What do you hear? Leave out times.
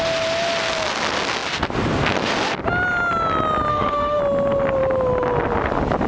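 Wind rushing hard over the microphone as a tandem paraglider goes through an aerobatic spiral. Two long, steady high tones sound over it.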